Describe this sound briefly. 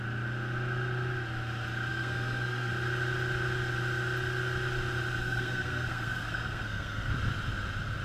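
Motorboat engine running.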